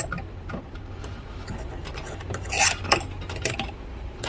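A steel scribe marking the boat's plastic hull through a trim tab's mounting hole: faint light ticks and clicks, with a couple of short scratching strokes a little past the middle.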